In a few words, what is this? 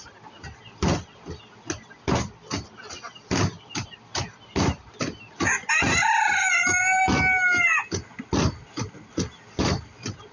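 rooster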